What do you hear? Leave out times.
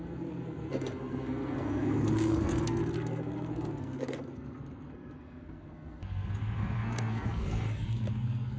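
Several performance cars drive out one after another, among them a Ford Fiesta ST, a Nissan Skyline and a Mercedes-AMG GT. Each engine revs and rises in pitch as the car accelerates past, with short lifts between cars.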